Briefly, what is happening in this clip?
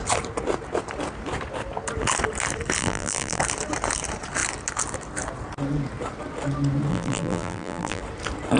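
Crisp fried papad (papadum) being bitten and chewed.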